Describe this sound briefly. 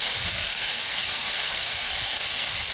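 Sliced onions and tomato wedges sizzling steadily in hot oil in a pan, turned now and then with a plastic spatula that gives a few soft knocks.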